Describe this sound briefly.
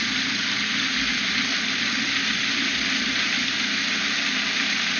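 Small electric food processor running steadily, puréeing smoked eggplant with yogurt.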